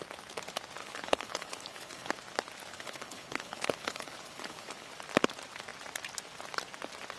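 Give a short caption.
Rain falling steadily, with heavy drops tapping irregularly on an open umbrella.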